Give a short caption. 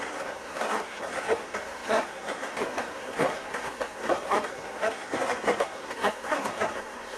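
Bosch Logixx WAS32461 washing machine drum turning a load of laundry in rinse water during the final rinse.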